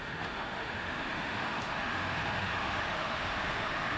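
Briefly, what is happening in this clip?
Four-wheel-drive vehicle driving off-road.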